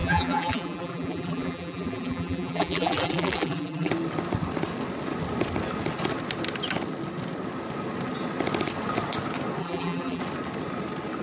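Wind buffeting the phone's microphone for the first half-second, then quiet outdoor background with scattered light clicks and taps and a couple of short chirps.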